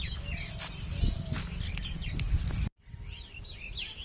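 Small birds chirping over and over, with wind rumbling on the microphone through the first three seconds; the sound cuts out for a moment about three seconds in, then the chirping carries on over a quieter background.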